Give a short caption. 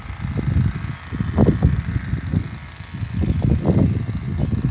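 Wind buffeting the microphone: an uneven low rumble that surges in gusts, over a faint steady hiss.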